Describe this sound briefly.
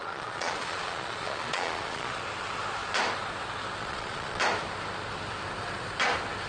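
Steady rushing outdoor noise.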